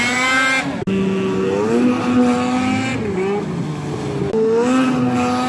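Snowmobile engine running at high revs as the sled skims across open water, its note rising and dipping in pitch. There is a sudden break about a second in.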